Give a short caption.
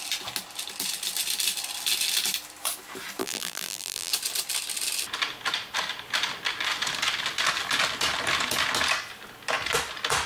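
Plastic case of an electric bike battery pack being taken apart with a screwdriver: irregular clicks, scrapes and rattles of hard plastic and screws.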